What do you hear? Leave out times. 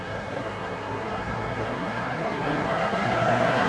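Cars passing close by on a town street.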